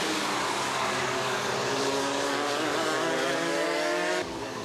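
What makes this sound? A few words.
kart engine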